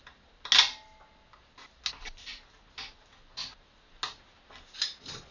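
A steel bracket clanking onto a steel tank with a short metallic ring, then a string of sharp metal clinks as an adjustable wrench works the bracket's bolt.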